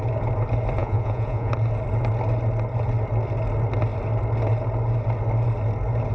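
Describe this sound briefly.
Steady wind rush and road rumble picked up by a handlebar-mounted GoPro Hero 4 on a moving bicycle, its tyres rolling on an asphalt path; a loud, even low rumble that never lets up.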